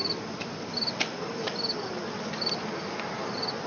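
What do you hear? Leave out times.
Honey bees buzzing around an open hive, a wavering hum.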